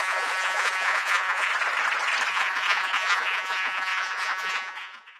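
Audience applauding steadily after a recitation, fading out near the end.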